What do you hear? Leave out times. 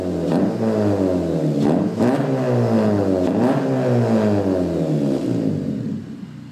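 A 2009 Honda Accord Coupe's 2.4-litre four-cylinder engine, heard at its exhaust tip, being revved in place.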